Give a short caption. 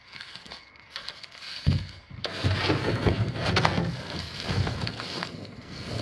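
A canoe hull being rolled over on the ground.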